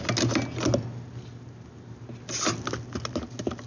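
Wooden rice paddle scooping cooked rice out of an electric rice cooker's pot into a bowl: faint light taps and scrapes in two short clusters, with a pause between them.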